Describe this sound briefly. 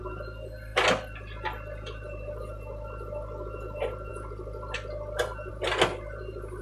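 JCB 3DX backhoe loader's diesel engine running steadily as the backhoe digs, with several sharp knocks from the bucket and arm.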